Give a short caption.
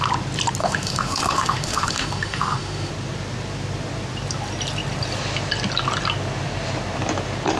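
Coffee poured from a glass French press into a mug.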